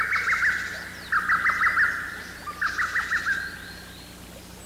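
A small songbird singing the same short phrase of quick, jagged notes three times, each about a second long and about a second and a half apart, the last fading out.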